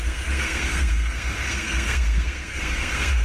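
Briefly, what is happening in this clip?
Car driving at road speed, heard through a GoPro Hero 3 camera mounted on the car: a heavy, fluttering low rumble of wind and road noise over the engine and tyres.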